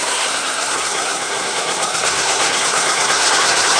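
A garden firework spraying sparks, with a steady rushing hiss and a fast crackle that grows louder near the end.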